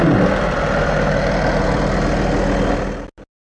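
John Deere 8410 tractor's six-cylinder diesel engine idling steadily, fading out and cutting to silence a little after three seconds in.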